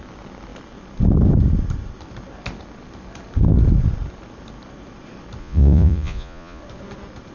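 Typing on a computer keyboard: scattered light key clicks, with three louder low, muffled bursts about two seconds apart.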